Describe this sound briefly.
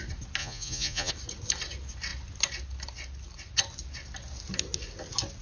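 Light, irregular clicks and scrapes of a plastic conduit-fitting ring being turned by hand onto the metal housing of a well pump pressure switch.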